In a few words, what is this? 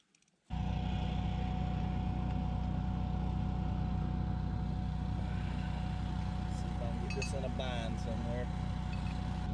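engine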